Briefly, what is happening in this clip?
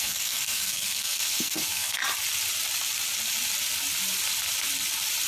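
Chopped pigeon meat sizzling steadily in hot oil in a frying pan as it is stir-fried, the meat already seared firm.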